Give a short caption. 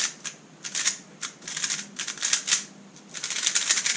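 Thunderclap v3 M magnetic speedcube being turned fast: dense runs of rapid plastic clacking from the layers snapping round, broken by short pauses.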